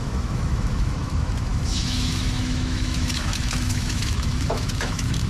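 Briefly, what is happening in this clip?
Eggs cracked onto a hot oiled griddle.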